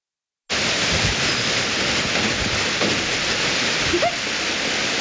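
Heavy rain pouring onto a paved street and pavement, a dense steady hiss that cuts in suddenly less than a second in, after a moment of silence.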